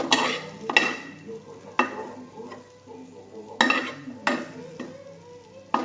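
Spatula scraping and knocking against a wok as fried noodles are stirred and tossed: about six sharp strokes at uneven intervals.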